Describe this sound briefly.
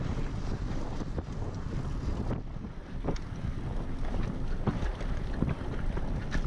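Wind rushing over the microphone during a mountain bike ride, a loud, steady low rumble, with scattered clicks and rattles from the bike on the trail.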